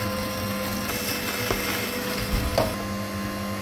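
Aicok slow masticating juicer's electric motor humming steadily as its auger grinds a celery stalk. Two sharp cracks from the celery being crushed break through, a faint one about one and a half seconds in and a louder one near three seconds.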